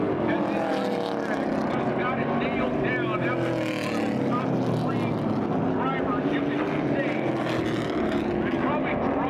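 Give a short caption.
Street stock race cars circling a dirt oval. Their engines rise and fall in pitch over and over as the cars accelerate and lift, with several cars overlapping.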